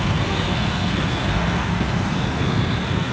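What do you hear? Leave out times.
Steady street traffic noise: an even wash of sound with a low rumble and no distinct events.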